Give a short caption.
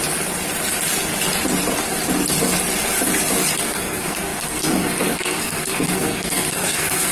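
Battered needlefish pieces deep-frying in hot oil: a steady sizzle with many small crackles, the fish cooking until crisp.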